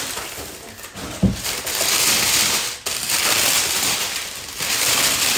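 Tissue paper rustling and crinkling as it is pulled out of a gift box, in several loud swells of noise.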